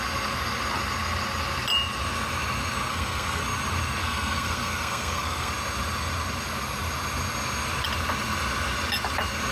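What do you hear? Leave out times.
KitchenAid countertop blender switched on and running steadily, blending a thin liquid pudding batter of eggs, milk, sugar and cornstarch.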